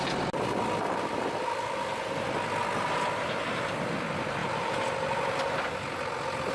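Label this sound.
diesel engine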